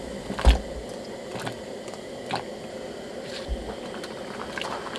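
Pot of broth boiling on a gas canister camping stove: a steady hiss with scattered small pops and clicks, and a soft knock about a second in.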